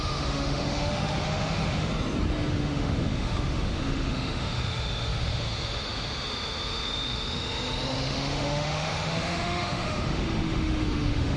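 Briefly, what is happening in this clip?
Triumph Speed Triple's three-cylinder engine under hard riding on track, rising in pitch as it accelerates several times and dropping back between for the corners, under heavy wind rush on the bike-mounted microphone.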